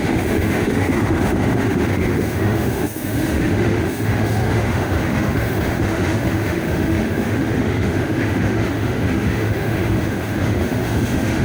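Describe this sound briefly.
Heavily loaded freight train of open gondola wagons rolling past close by: a steady rumble and clatter of the wagons' wheels running over the rails.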